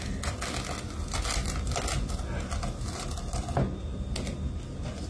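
Adhesive silk-screen stencil being peeled slowly off a wooden cutting board: faint crinkling and scattered light ticks as the sticky mesh lifts away, still clinging in places.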